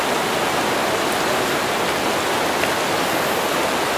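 Stream water running steadily over shallow riffles, an even rushing.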